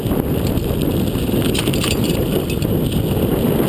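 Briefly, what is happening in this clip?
Giant XTC 29er mountain bike ridden on a dirt singletrack: a steady rush of tyre and wind noise on the microphone, with occasional clicks and rattles from the bike over bumps.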